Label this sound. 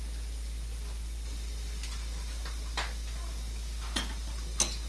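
hum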